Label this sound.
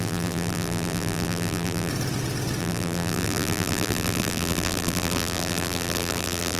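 light aircraft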